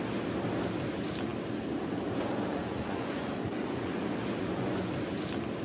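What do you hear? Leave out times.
Wind buffeting the microphone over the rush of waves and wash along the hull of a sailing yacht under way in a strong breeze, a steady noise throughout.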